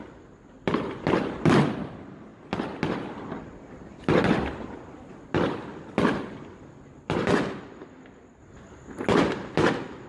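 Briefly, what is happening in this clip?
Fireworks display.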